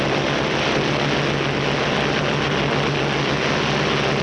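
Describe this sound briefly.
Steady drone of the Graf Zeppelin's engines, with a low hum, on an old film soundtrack.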